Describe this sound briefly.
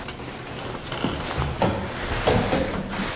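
1973 Kone Asea Graham traction elevator arriving at a floor.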